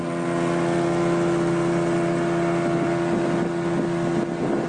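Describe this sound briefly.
Outboard motor of a small river boat running at a steady cruising speed, its even hum shifting slightly in pitch a few times, over a constant hiss of wind and water.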